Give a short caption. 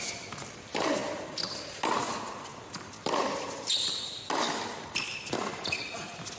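Tennis rally on an indoor hard court.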